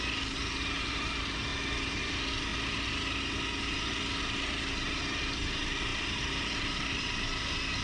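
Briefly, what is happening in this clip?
Whine of a radio-controlled crawler truck's electric motor and gears, heard through the truck's own onboard camera as it drives.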